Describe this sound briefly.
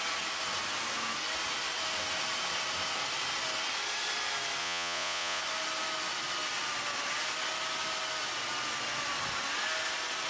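A few light knocks.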